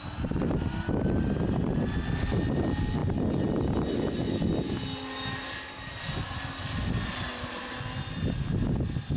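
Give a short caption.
Electric RC helicopter (Gaui Hurricane 550) whining as it lifts off and climbs.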